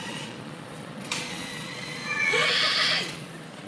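A woman's short, breathy laugh near the end, after a single sharp click from the bus card top-up machine about a second in, over a faint steady machine hum.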